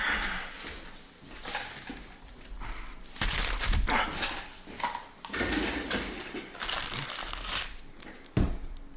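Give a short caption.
Rustling and crinkling from handling objects, with several sharp knocks and thuds.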